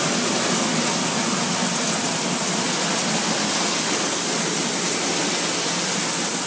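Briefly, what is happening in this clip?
Plastic-flake colour sorter line running: a steady, loud rushing din of flakes pouring through the machine together with its machinery.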